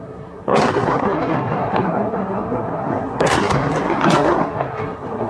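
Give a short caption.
Bomb blasts during a night air strike on a city.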